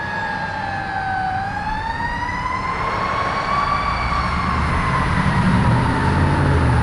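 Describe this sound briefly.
Fire engine siren on a wail.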